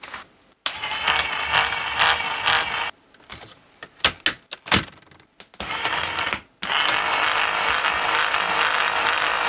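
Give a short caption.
Lego Technic plastic parts clicking and snapping as they are handled and pushed together, as scattered sharp clicks.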